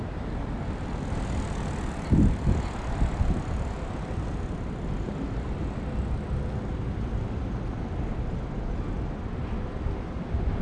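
Steady low rumble of city street traffic, with a few brief louder low thumps about two seconds in.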